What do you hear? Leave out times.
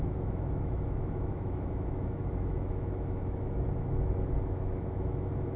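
A 2020 Honda Fit's 1.5-litre four-cylinder engine pulls steadily under road noise while driving. Its note climbs slowly.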